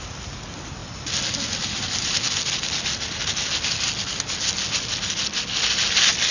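A dense, high, hissing buzz of insects, made of rapid fine pulses, starts suddenly about a second in and carries on steadily.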